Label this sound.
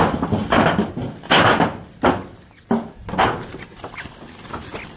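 pigeons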